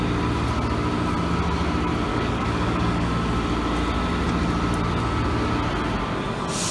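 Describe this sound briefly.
Steady low mechanical hum in a repair garage.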